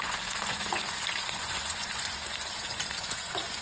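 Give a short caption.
Ginger and green chillies sizzling in hot coconut oil in a pan. The sizzle starts loud as they go in and eases a little, while a spatula stirs them with scattered scrapes and taps against the pan.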